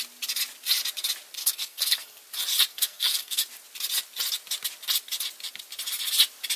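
White marker pen scratching across a black writing board in quick, irregular strokes as words are written by hand.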